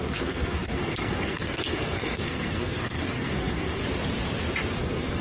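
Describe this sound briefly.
Dried filefish (jwipo) frying in oil on a griddle pan: light sizzling in spurts, with sharp clicks of metal tongs turning the pieces.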